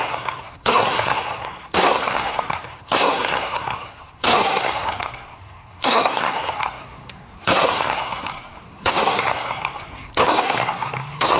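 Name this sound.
pistol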